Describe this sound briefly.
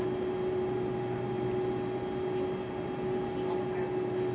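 Airbus A330-200 turbofan engines running steadily, heard inside the passenger cabin as the airliner rolls slowly on the runway: a constant whine over a steady rumble.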